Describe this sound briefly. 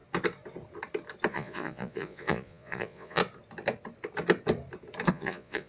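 Hand driver clicking as screws are tightened back into a washing machine's transmission and shift-actuator assembly.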